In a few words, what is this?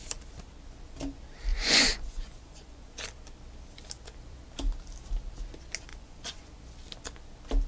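card pack wrapper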